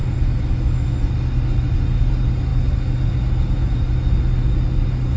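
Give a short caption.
Steady low rumble and hum of a car idling, heard from inside the cabin.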